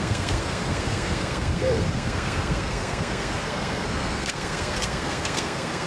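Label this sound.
flowing water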